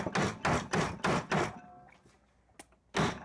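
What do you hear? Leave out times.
Small hammer striking a wooden piece: a few separate knocks.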